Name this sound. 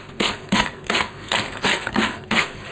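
power tool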